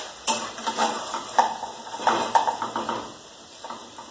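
A metal utensil scraping and knocking against a frying pan: a run of short, irregular clatters, busiest in the first three seconds and thinning out near the end.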